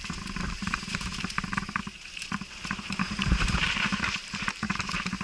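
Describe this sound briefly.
Mountain bike riding fast down a dirt trail covered in dry leaves: tyres crunching through the leaves and the bike rattling and clattering over the bumps.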